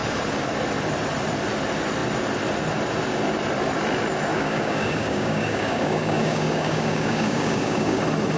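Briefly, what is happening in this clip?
CH-53 heavy transport helicopter running with its rotors turning: a loud, steady rotor and turbine noise with a faint high whine.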